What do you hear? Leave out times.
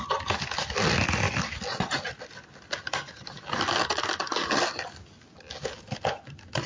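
Phone-box packaging being handled: paper and plastic wrapping crinkling and tearing in three or so bursts, with a few sharp taps in between.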